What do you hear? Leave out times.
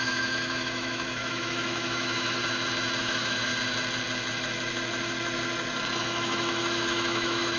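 Rikon bandsaw running steadily.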